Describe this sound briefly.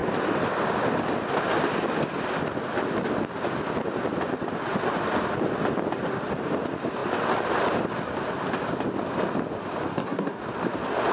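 Class 108 diesel multiple unit running along the track with a steady rumble and rattle.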